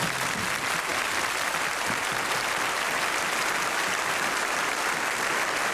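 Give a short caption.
Studio audience applauding, a dense steady clapping.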